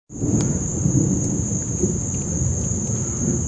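A night chorus of crickets as one steady high-pitched trill, over a constant low rumble.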